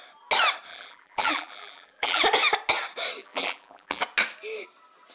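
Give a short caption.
A child making a rapid string of short, loud, cough-like vocal bursts, some with squeaky rising and falling pitch.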